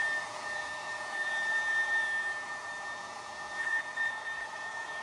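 Handheld hair blow dryer running steadily: a high motor whine over the rush of air.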